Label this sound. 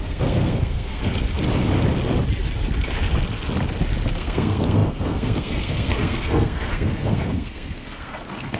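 wind noise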